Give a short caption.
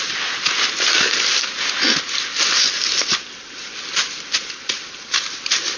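Dry grass bedding rustling and crackling as a person crawls onto it and lies down.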